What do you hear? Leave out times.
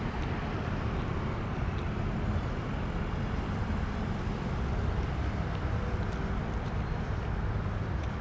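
Steady road-traffic noise.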